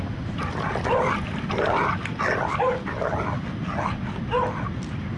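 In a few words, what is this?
dog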